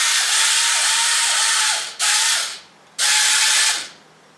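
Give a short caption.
The small electric motors of a toy remote-control wall-climber tank whir in many short bursts as it is driven start-stop. Each burst carries a whine that rises as the motors spin up and drops as they stop.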